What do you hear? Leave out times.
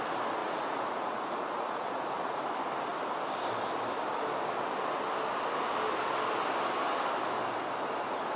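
Steady, even roar of distant road traffic.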